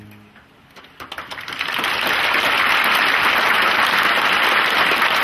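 The saxophone orchestra's last held chord dies away, and after a brief hush the audience breaks into applause that swells over about a second and then holds steady.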